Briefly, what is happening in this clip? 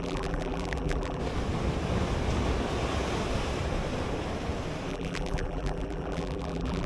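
Sea surf washing and breaking against a rocky shore as a steady rushing wash, with wind buffeting the microphone as an uneven low rumble.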